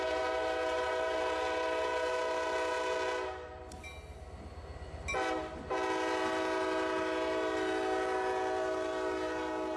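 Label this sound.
train horn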